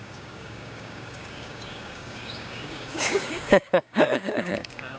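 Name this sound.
laughter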